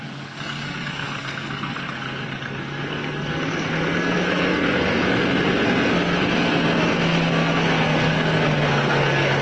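Toyota Hilux pickup with a camper cabin driving slowly toward the listener, its engine running at a low, even speed and growing steadily louder as it approaches.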